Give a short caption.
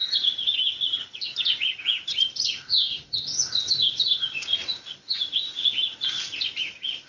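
Songbirds calling, a busy run of quick chirps and trills.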